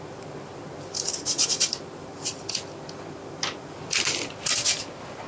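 Small fluted metal cookie cutter pressed through soft shortbread dough onto baking paper, with faint scraping and paper rustling in two short bouts and a few light ticks as the cut-out centres are lifted away.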